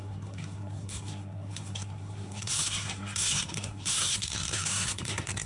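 Metal tweezers scraping and picking inside an opened iPhone around its battery, with a run of short scratchy scrapes and small clicks from about halfway through, over a steady low hum.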